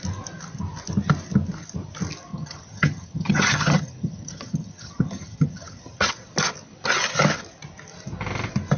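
A hand stirring and kneading wet henna paste, mixed with vinegar and anti-dandruff shampoo, in a plastic basin. It gives irregular wet squelches and soft knocks against the bowl.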